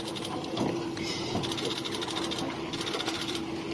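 A small motor running steadily, with a fast, even ticking rhythm over a constant hum.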